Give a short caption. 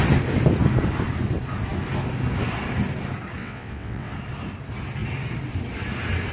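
Freight train of coal gondolas rolling past.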